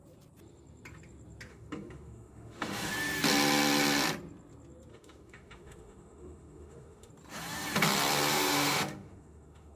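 Power drill driving screws in two runs of about a second and a half each, the whir rising as it spins up, fastening a steel side firebox to a smoker's main chamber.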